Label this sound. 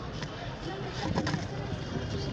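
street ambience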